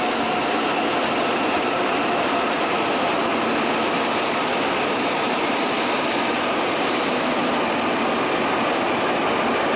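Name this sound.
train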